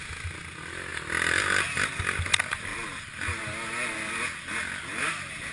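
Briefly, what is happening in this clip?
Dirt bike engine revving hard, its pitch rising and falling again and again as it accelerates and shifts, with a few sharp knocks.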